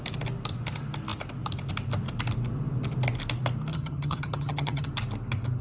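Computer keyboard typing: a quick, uneven run of keystrokes as a name is typed into a text field.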